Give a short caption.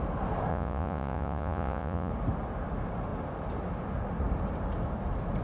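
City street traffic heard from the roof of a moving car: a steady rumble of engines and tyres.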